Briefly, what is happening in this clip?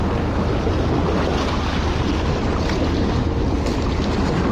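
Water rushing and splashing against a sea kayak's bow as it crosses choppy wake waves, with wind noise on the microphone. The sound runs steady, with no distinct strokes.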